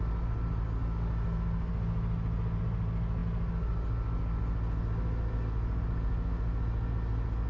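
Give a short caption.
Zetor 7341 Super Turbo tractor's four-cylinder turbodiesel engine running steadily at constant speed, with a thin whine above it that comes and goes.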